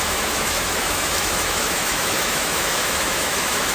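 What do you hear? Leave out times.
Steady rainfall, an even, unbroken hiss.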